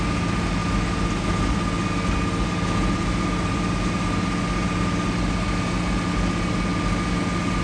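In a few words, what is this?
tractor engine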